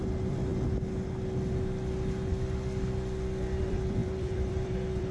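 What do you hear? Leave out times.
The outboard motor of a small open passenger boat runs steadily under way, over rushing water and wind noise.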